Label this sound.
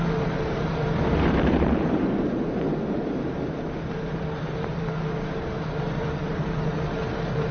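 depth charge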